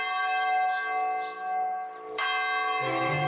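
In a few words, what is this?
church bell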